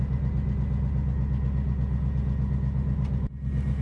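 Heavy diesel engine of a PzH 2000 self-propelled howitzer idling, a steady low throb; it drops out for a moment about three and a half seconds in and then carries on.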